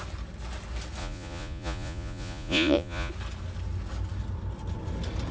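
Rustling and light clicks of small store-bought accessories and their packaging being picked up and handled, with a short voice sound about two and a half seconds in.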